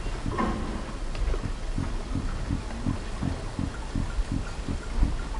Crete, Samaria Gorge - sheep afternoon
a herd of sheep grazing in the scorching afternoon